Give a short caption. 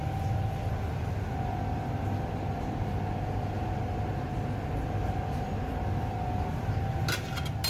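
Steady low machine hum of commercial kitchen equipment.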